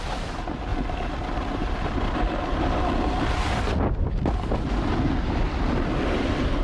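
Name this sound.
snowboard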